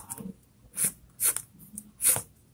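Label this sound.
pencil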